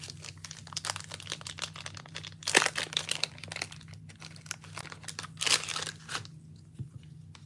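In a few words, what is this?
plastic wrap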